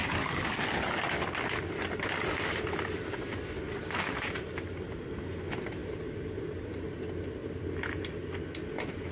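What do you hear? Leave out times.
A steady low mechanical drone.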